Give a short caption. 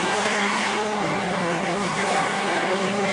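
Several kart engines running at high revs as a pack of racing karts laps the circuit, their pitches rising and falling through the corners.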